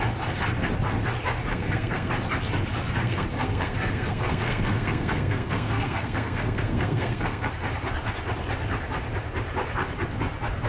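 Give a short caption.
NSW 36 class 4-6-0 steam locomotive 3642 working hard up a steep grade, its exhaust beating steadily, with the passenger carriages' wheels clicking over the rail joints and a steady low drone beneath. The sound fades slowly as the train draws away.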